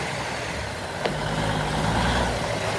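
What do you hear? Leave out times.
Old flatbed semi truck's diesel engine driving off and pulling around a gravel yard, its revs rising and falling several times as it works through the gears.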